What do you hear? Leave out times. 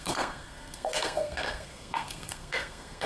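A spoon scraping and knocking against a plastic blender jar and a metal frying pan as blended tomato is emptied into the oil: a string of short, sharp clicks and taps.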